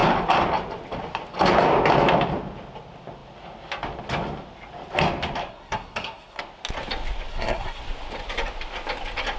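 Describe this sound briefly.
Sheet-metal roofing being handled and worked on: scraping and rattling of metal panels with many sharp knocks and taps, coming in bursts.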